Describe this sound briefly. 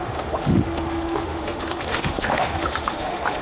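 Small splashes and dripping water as a hooked Murray cod is held at the surface beside the boat and grabbed by hand, with scattered small clicks and a faint steady hum underneath.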